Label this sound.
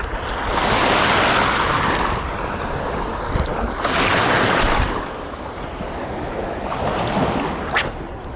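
waves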